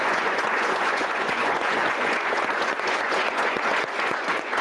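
An audience applauding: many people clapping together in a dense, steady patter.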